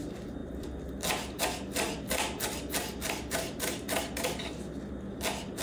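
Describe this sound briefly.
Kitchen knife chopping celery stalks and leaves on a wooden cutting board.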